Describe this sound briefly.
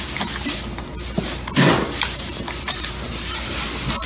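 A person eating a Big Mac close to the microphone: chewing and mouth noises with a few short, louder crunching or rustling noises.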